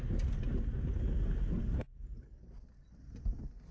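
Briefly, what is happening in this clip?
Toyota Land Cruiser 70-series off-roader crawling up a rocky track, heard mostly from inside the cab: the engine and drivetrain give a steady low rumble, with knocks and jolts as it lurches over the rocks.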